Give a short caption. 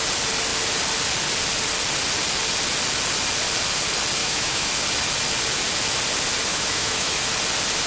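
Loud, steady static hiss, brightest in the high end, with a few faint steady tones underneath: noise from a corrupted stretch of the recording.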